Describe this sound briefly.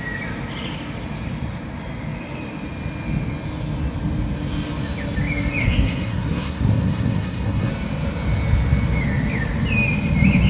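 Outdoor ambience.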